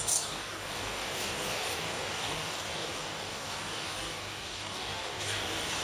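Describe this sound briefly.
Surf breaking on a sandy beach.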